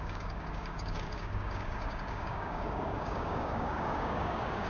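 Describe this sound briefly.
Wind buffeting the microphone of a moving bicycle, with the rush of passing traffic swelling and fading several times and scattered light clicks.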